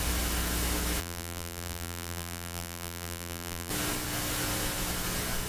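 Steady hiss with a low electrical hum underneath; the deepest part of the hum fades about three and a half seconds in.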